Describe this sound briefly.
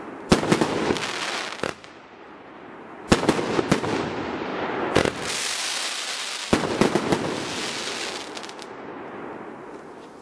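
A 21-shot fireworks cake firing.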